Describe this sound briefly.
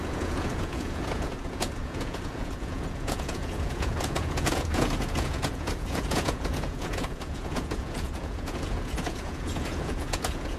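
Large motorhome driving slowly along a rough, narrow lane, heard from inside the cab.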